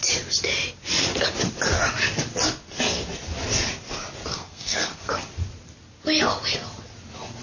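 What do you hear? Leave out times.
Whispering and breathing with hissy bursts, over short, irregular scuffs and rustles of a boy dancing on carpet.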